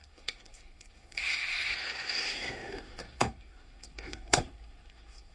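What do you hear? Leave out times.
A chainsaw guide bar's groove being cleared out with a thin tool.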